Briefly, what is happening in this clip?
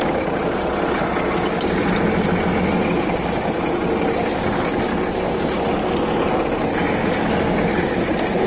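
Toyota Land Cruiser 60 Series engine running steadily at low revs, heard from inside the cab as it creeps along a rough sandy track.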